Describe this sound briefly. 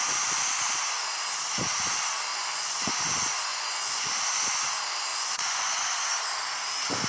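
Sliding compound miter saw making repeated kerf cuts across a wooden beam to waste out a notch.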